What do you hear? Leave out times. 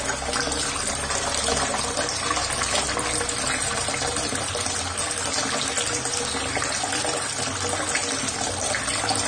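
Water running steadily from a tap.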